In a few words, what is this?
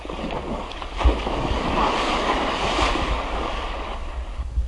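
moose splashing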